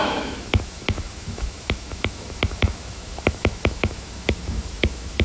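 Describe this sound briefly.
Stylus tip tapping and ticking on a tablet's glass screen during handwriting, in quick irregular clicks, with a few soft breaths in between.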